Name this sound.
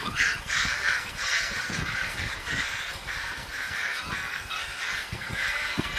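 goose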